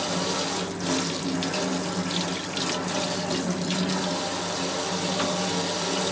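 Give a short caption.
A kitchen knife cutting dried herring fillets on a cutting board, with a few sharp knocks of the blade against the board.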